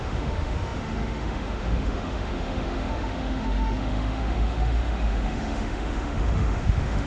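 Outdoor street ambience: a steady low rumble and hiss, with no single sound standing out.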